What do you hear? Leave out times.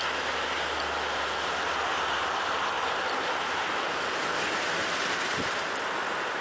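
Steady rushing of stormy wind outdoors, swelling and easing.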